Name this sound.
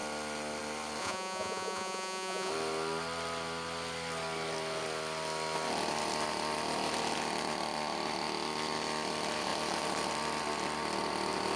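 brush cutter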